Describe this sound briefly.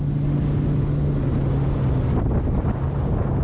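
A small boat's outboard motor running steadily under way, with wind buffeting the microphone and water rushing past the hull.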